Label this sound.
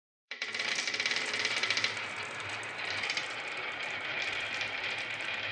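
marbles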